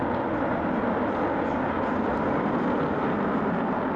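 Jet engines of a formation of F-16 fighters in flight: a steady, even rushing noise with no change in pitch.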